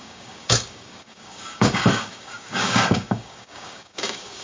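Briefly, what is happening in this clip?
Super Technicolor 580 film projector being handled during disassembly: its plastic housing and metal base are tipped over, pulled apart and set down on a wooden table, giving irregular knocks, clicks and scrapes with short quiet gaps.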